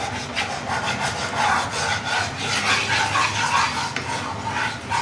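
Wooden spatula scraping and stirring a thick paste of wheat flour roasting in ghee around a nonstick kadhai, in repeated strokes. This is the slow roasting of the atta in ghee for halwa.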